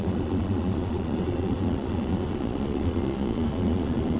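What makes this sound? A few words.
washing machine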